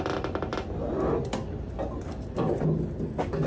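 Folding aluminium RV entry steps being lifted and swung up into the doorway to stow for travel, with a quick run of metallic clicks and rattles at first, then scattered clicks and a few knocks near the end as they settle into place.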